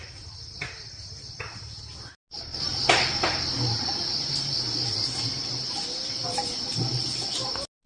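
Crickets trilling steadily in a high, even drone, with a sharp knock about two and a half seconds in and a few faint clicks. The sound breaks off completely twice for a moment.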